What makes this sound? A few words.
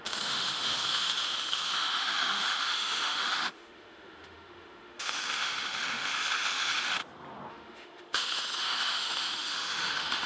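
welding arc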